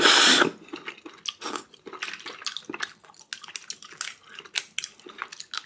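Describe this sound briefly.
Close-miked eating of red snow crab and ramen.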